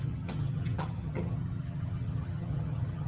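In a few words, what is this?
engine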